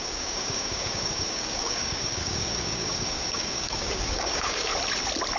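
A large pla pluang (soro brook carp) splashing in shallow stream water as it is released by hand. A burst of irregular splashes comes in the last couple of seconds. A steady high-pitched whine runs throughout.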